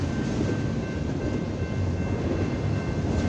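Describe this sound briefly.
A Union Pacific double-stack container train's cars rolling past, their wheels rumbling on the rails without let-up. A steady high whine runs through it.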